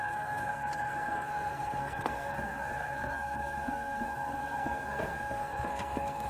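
Electric linear actuator motor running steadily as it raises a chicken coop door, a constant even-pitched whine.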